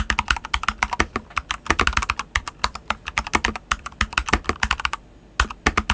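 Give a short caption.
Mechanical keyboard typing test: a CIY Tester84 with AEBoards Naevy R2 tactile switches and SA-profile ABS keycaps, its hollow space bar lined with a layer of butyl rubber.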